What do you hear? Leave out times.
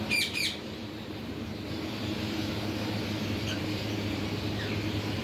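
Indian ringneck parakeets squawking in an aviary: a few sharp single calls.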